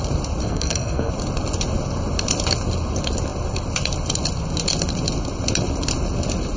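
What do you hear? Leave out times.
Wood fire crackling: irregular pops and snaps over a steady low rumble of the flames.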